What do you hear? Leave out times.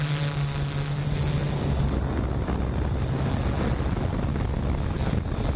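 Drone's propellers and motors humming steadily, heard through its onboard camera's microphone, with a low hum that shifts slightly in pitch and wind rushing over the microphone.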